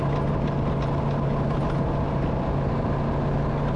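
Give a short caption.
Honda FourTrax Foreman ATV engine running steadily at trail-cruising speed.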